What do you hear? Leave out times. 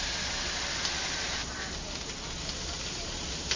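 Chopped bell peppers, tomatoes and ginger sizzling in butter in a nonstick frying pan, with a spatula stirring and scraping them and a few sharp taps against the pan.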